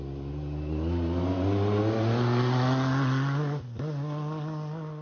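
Off-road vehicle engine accelerating on a dirt track, its pitch climbing steadily. It drops out briefly about four seconds in, then runs on at a steady pitch and fades out near the end.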